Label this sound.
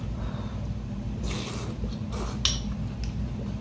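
bowls and ladle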